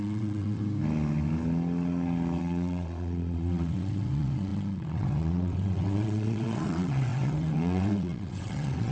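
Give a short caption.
Engines of several compact demolition derby cars revving up and down again and again, their pitch climbing and dropping.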